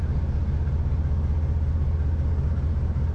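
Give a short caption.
Diesel locomotive hauling a coal train, heard on board: its engine gives a steady, loud low drone.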